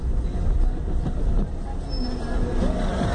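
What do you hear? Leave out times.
Car cabin noise while driving slowly over a cobblestone street: a steady, uneven low rumble from the tyres and engine, with a city bus running just alongside.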